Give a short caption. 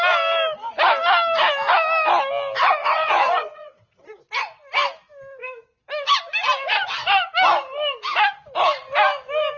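Pugs making 'pug talk': long, wavering, yowling howls and yips, pitch sliding up and down, in two long runs with a few short calls in a pause between them.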